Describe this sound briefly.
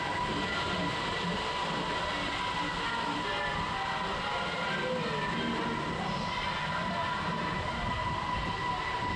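Amusement-park spinner ride running, heard from a rider's seat: a steady mechanical rumble with a constant high whine throughout.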